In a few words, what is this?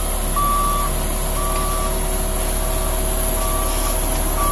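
road roller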